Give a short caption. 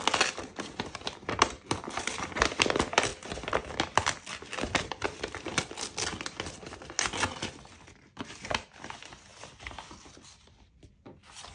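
Paper being handled close up: irregular crinkling and tearing.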